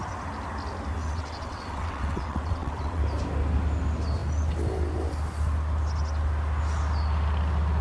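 Small birds chirping, short quick notes repeated every second or so, over a steady low hum that grows louder toward the end.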